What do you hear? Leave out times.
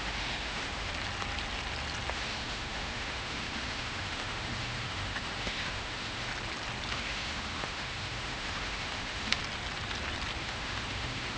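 Steady rain falling, an even hiss of drops on surfaces with a few sharp ticks.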